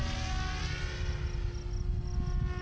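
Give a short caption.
SAB Kraken 580 electric RC helicopter (Egodrift Tengu motor, 603 mm main blades) in sport flight: a steady motor and rotor whine whose pitch bends up and down as it manoeuvres.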